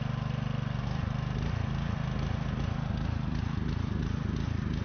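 Simpson PowerShot 3600 PSI pressure washer's gas engine running at full throttle, bucking and surging so that its pitch wavers unevenly from about a second in, with a crackle in the exhaust. The owner suspects a clogged main jet in the carburettor.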